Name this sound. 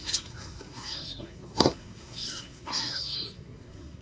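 bird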